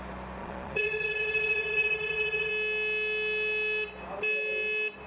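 Heavy construction machine's engine running steadily while a machine horn sounds: one long blast of about three seconds starting about a second in, then a short blast near the end.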